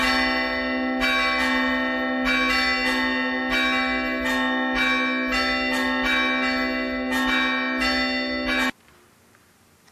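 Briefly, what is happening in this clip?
Church bells ringing.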